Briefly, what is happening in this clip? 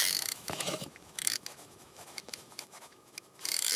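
Fly reel's ratchet buzzing in three long bursts.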